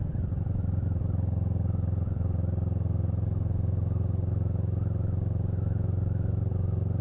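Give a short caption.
Motorcycle engine running steadily under way at low town speed, a loud, even drone from the rider's own bike.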